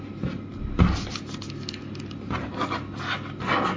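Soft rustling and scraping of parchment paper on a baking tray as raw dough strips are laid on it by hand, with a light knock about a second in.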